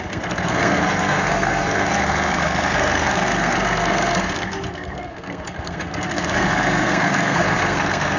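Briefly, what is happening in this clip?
Innova 26 longarm quilting machine stitching under robotic (Mach 3) control, a steady needle-drive hum and rattle.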